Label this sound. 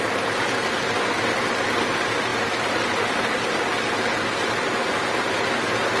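blender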